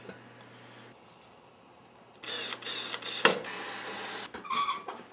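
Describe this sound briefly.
Hands-on work sounds from the parts of a cast iron wood stove. A sharp knock comes first.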